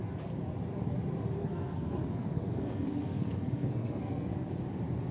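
Steady low rumble of outdoor background noise, with a faint click about half a second in and a sharper click at the very end.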